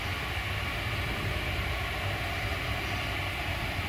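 Antonov An-124's four Progress D-18T turbofan engines running as the freighter rolls down the runway after touchdown: a steady, unbroken rush with a low rumble underneath.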